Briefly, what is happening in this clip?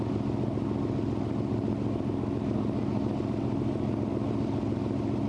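Passenger cruise boat's engine running steadily, a low drone with several steady tones under a haze of water and wind noise, heard on board.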